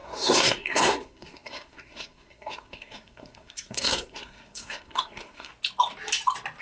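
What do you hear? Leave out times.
Close-miked eating sounds: a spoonful of kimchi udon broth slurped and the food chewed, with wet mouth clicks.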